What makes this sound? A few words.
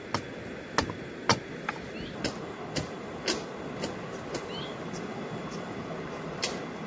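knocking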